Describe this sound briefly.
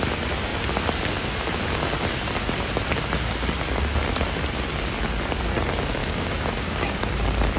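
Heavy rain falling steadily, splashing on car bodies and pavement, with a low rumble underneath at times.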